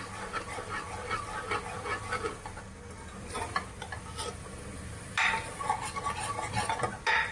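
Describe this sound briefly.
A spoon stirring and scraping food in a cooking pan.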